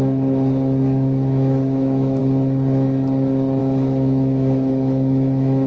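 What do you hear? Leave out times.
Cessna 402's twin piston engines and propellers at takeoff power during the climb-out, heard from inside the cabin as a steady, deep drone.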